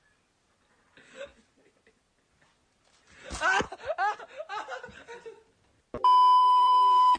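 A voice shouting in a string of rising and falling cries for about two seconds, then a loud, steady censor bleep lasting about a second near the end.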